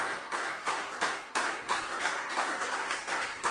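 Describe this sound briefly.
Audience applauding.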